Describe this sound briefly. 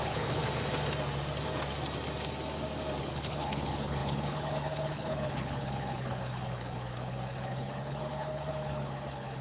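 Diesel engine of a four-wheel tractor running steadily as it pulls a rotary tiller through a flooded paddy, with a wavering whine over the engine hum, slowly growing fainter as the tractor moves away.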